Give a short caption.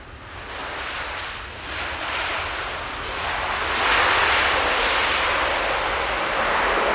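Long-haul jet airliner arriving to land.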